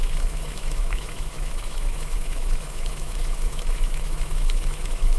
Ridge Rd, Dahlonega, GA, USA - Water Boiling in a Pot
On a Monday morning, water boils in a small pot on the stove, waiting for quick oats to be poured in. It was quiet in the apartment that day, everyone either still asleep or at class, and the water boiling could be heard on the other side of the apartment.
17 February 2020, 09:50